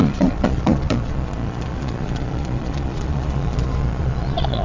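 Several quick footsteps on wooden stairs in the first second or so, then a steady low hum.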